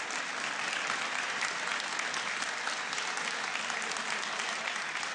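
Audience applauding steadily: many hands clapping at once in a continuous, even patter.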